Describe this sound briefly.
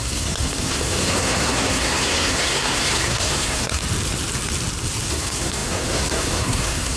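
Lobster tails grilling on a wire rack over charcoal: a steady sizzle, with sharp crackles and pops from the coals.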